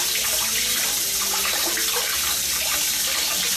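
Kitchen tap running steadily into a sink, with hands moving under the water.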